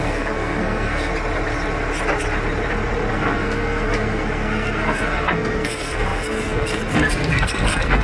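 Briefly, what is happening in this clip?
JCB 3CX backhoe loader's diesel engine running steadily, heard from inside the cab, while the backhoe digs, with the bucket scraping and knocking against soil and stones.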